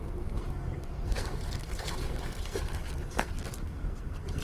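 Water splashing and trickling as a hooked sheepshead thrashes at the surface right beside a dock, over a steady low rumble.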